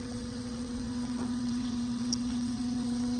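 A steady hum: one unchanging low tone with a fainter higher one, over a faint low background noise.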